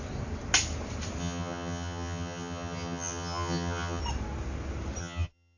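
Outdoor ambience under a fruit tree: a steady low rumble, one sharp crack about half a second in, and a few faint, short high chirps from a small animal or bird in the middle; the sound cuts off abruptly shortly before the end.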